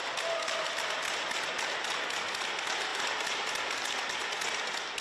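Spectators applauding the end of a badminton rally: a dense burst of many hand claps that swells, holds steady and starts to fade near the end.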